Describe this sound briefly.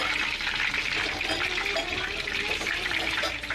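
Breaded tonkatsu cutlets deep-frying in oil at 180 °C in a stainless steel pan: a steady sizzle full of small crackles and pops.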